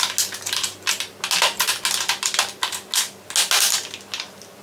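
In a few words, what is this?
lipstick tubes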